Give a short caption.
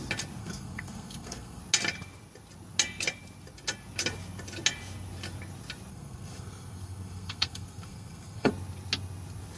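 Irregular light metallic clicks and clinks from hands and parts being worked at a car's lower control arm and its mounting bolt, over a steady low hum.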